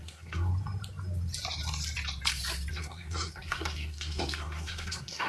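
Ford F-250 pickup's engine running steadily, heard from inside the cab, while brush and saplings scrape and swish along the body and twigs snap against it in irregular cracks, with a louder crack near the end.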